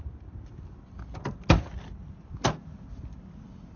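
Rear liftgate of a 2000 Toyota 4Runner being unlatched and raised, heard as three sharp clunks: a small one about one and a half seconds in, the loudest just after it, and another about a second later.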